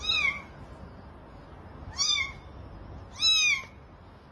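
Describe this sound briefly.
A kitten mewing over and over.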